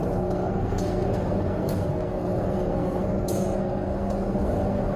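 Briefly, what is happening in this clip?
Airport transfer train running at speed through a tunnel, heard from inside the car: a steady running noise with a low hum.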